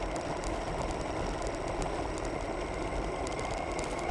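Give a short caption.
Radio-controlled model car driving over dirt and gravel, heard from a camera mounted on the car: a steady whine from its motor and gears, creeping slightly higher in pitch, over rattling from the tyres and chassis.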